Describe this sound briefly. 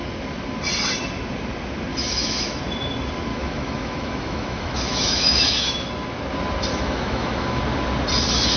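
Goods train hauled by a pair of Indian Railways electric locomotives coming out of a tunnel and passing close by: a steady low rumble that slowly grows louder.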